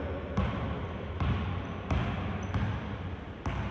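Basketball bouncing on an indoor court: about five sharp thuds at an uneven pace, most under a second apart, over a steady low rumble.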